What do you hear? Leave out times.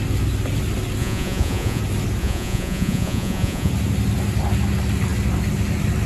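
Steady low rumble.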